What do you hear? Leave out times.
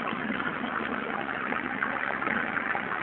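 Stream water flowing over rocks, a steady rushing noise with small splashy ticks.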